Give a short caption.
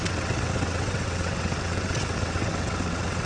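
Vehicle engine idling steadily, with a low hum.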